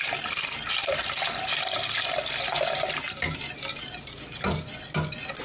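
Wire whisk stirring milk into a butter-and-flour roux in a stainless steel pot, its wires scraping and clicking irregularly against the pot. A thin stream of milk pours in at the start.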